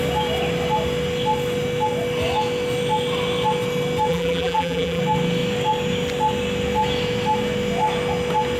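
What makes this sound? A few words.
hum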